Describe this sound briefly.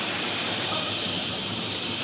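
Felder sliding-table panel saw running steadily.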